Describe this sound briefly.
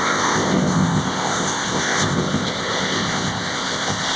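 Heavy rain pouring in a severe thunderstorm.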